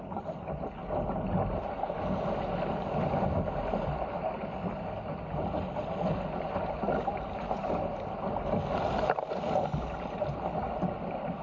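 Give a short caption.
Water rushing and splashing along the hull of a Stealth 475 fishing ski as it is paddled downwind through waves, with irregular splashes from the paddle strokes and the chop.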